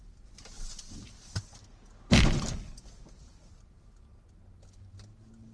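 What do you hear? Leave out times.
Car collision heard from inside the dashcam car.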